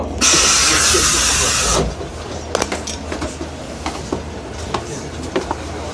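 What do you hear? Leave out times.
Diesel commuter railcar slowing into a station.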